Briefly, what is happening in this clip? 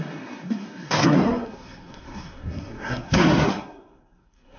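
Sledgehammer blows smashing a cast iron bathtub under a plastic garbage bag.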